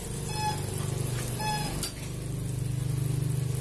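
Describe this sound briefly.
Steady low motor hum.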